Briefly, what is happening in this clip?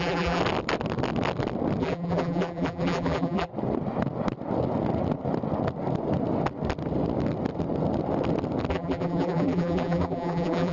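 Longboard wheels rolling over asphalt, a loud steady rumble picked up close to the deck.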